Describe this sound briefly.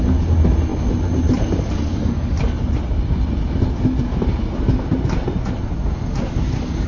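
Passenger night-train coaches rolling past, a steady rail rumble with wheels clicking over the rail joints.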